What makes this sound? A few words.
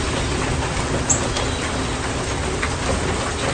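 background noise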